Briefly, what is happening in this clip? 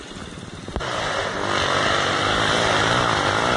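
Dirt bike engine revving.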